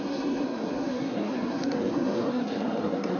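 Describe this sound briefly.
Ride noise of a rubber-tyred Montreal metro train heard from inside the car: a steady rumble and hiss as the train pulls into a station, with a few faint ticks.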